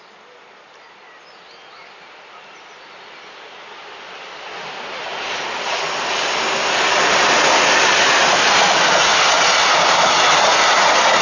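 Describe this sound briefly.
Container freight train hauled by the E594-016 electric locomotive approaching, growing steadily louder.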